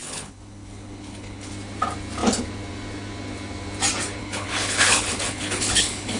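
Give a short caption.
Short crackling bursts of stick-welding tack welds on a steel-rod frame, alternating with clinks and clanks of the steel rods knocking against the steel plate as the frame is handled. A steady low hum runs underneath.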